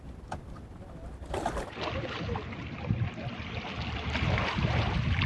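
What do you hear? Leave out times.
A few faint ticks.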